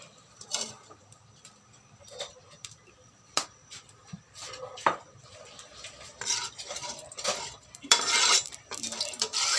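Cooking oil poured into a heated wok, with scattered light clinks and knocks of the bottle and a metal spoon against the wok. In the second half come short scraping passes as the spoon works around the pan.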